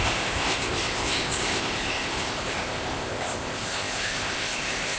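Freight train cars rolling steadily past, steel wheels running on the rails.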